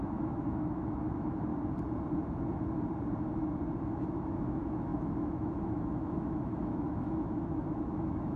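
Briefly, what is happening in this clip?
Steady in-flight cabin noise of a Boeing 767-300ER: the constant drone of the wing-mounted turbofan engines and the rush of air over the fuselage, heard from inside the cabin, with a low hum held at one pitch.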